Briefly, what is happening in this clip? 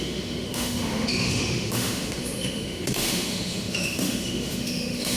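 Badminton rally.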